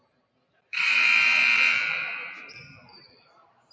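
Gym scoreboard buzzer sounding once: a sudden, loud, harsh blast about a second in, held for roughly a second and then dying away over the next second.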